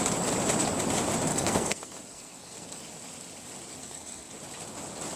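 Strong sea wind buffeting the tent: a rushing noise with fast fluttering. It drops abruptly to a much quieter hiss about two seconds in.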